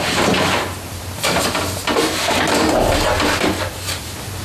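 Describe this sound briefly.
Notepads and thin booklets slid into a magazine file organizer on a wooden shelf.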